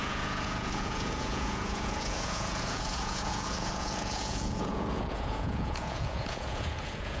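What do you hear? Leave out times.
Steady street noise of traffic on a wet city road, a continuous low rumble.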